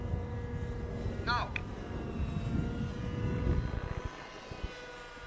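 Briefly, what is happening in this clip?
Radio-controlled model helicopter's small glow engine and rotors running in flight, the pitch slowly rising and falling as it manoeuvres. A few brief, sharp, high-pitched sounds stand out above it.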